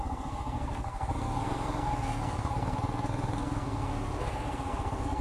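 Royal Enfield Himalayan 411's single-cylinder engine running steadily at an even engine speed, its firing pulses plainly heard.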